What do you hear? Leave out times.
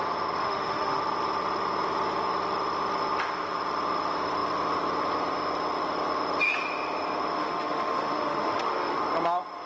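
YFML920 sheet-separating laminator running.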